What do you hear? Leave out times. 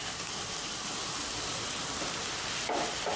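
Hakka noodles sizzling in a metal kadai over a gas flame as they are tossed with a metal spoon and slotted spatula, the utensils clinking and scraping against the pan at irregular moments over a steady frying hiss.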